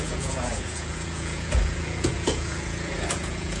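Steady low hum in a home kitchen, with a few light clicks and a dull thump a little under two seconds in. Faint talk at the start.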